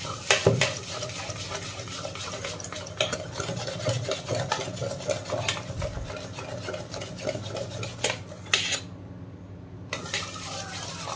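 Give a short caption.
Wire whisk beating a runny maida batter in a stainless steel bowl, with steady scraping and quick clinks of the wires against the metal sides.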